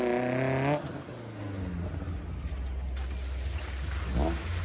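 Maruti Suzuki Gypsy 4x4's engine running as it drives across a stony riverbed, with its tyres splashing through shallow water in the second half. A drawn-out, pitched voice-like tone sounds over it in the first second.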